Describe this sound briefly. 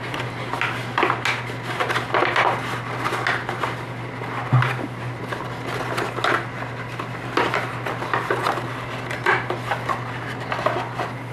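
A sheet of origami paper being folded, creased and pulled into shape by hand: irregular crisp crackles and rustles of stiff paper.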